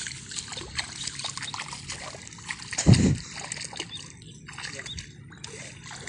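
Shallow water splashing and sloshing, with small trickles, as hands grope through it for fish. There is one heavier low thump about halfway through.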